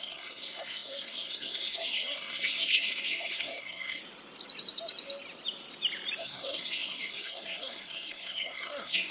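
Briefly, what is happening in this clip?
Steady high-pitched chirring of insects.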